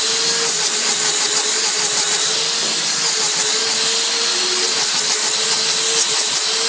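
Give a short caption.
Electric angle grinder with a sanding disc running and sanding a curved wooden handrail piece: a steady motor whine under a gritty abrasive hiss.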